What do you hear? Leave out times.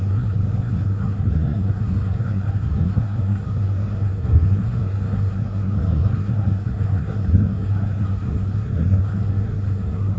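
Car engine idling, heard from inside the cabin as a steady low hum, with rain and gusty wind on the car as an even hiss over it.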